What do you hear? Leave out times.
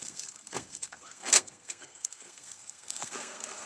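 Hands rubbing, scraping and knocking on an old truck's painted sheet-metal dashboard and glove box door as the door is worked open, an irregular run of scrapes with a few sharper clicks and knocks.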